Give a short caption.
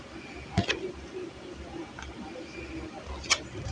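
Tarot cards being handled and stood on a small wooden easel: a scattering of faint, sharp clicks and taps.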